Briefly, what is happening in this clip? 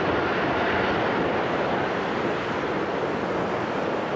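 Airbus A350-900's two Rolls-Royce Trent XWB turbofans at takeoff thrust.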